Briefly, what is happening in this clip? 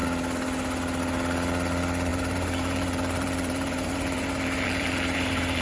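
Robinson R22 helicopter's piston engine running on the ground with the rotor turning.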